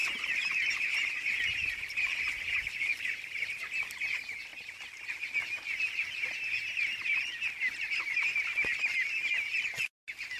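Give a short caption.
A large flock of young egg-laying ducks calling all at once: a dense, continuous, high-pitched chorus of overlapping calls.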